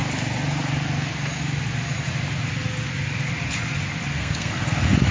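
A steady low engine hum, like a motor vehicle running, with low wind rumbling on the microphone rising near the end.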